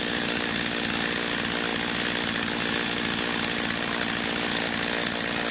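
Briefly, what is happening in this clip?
Stihl MS250 two-stroke chainsaw running at high revs, limbing branches off a fallen tree.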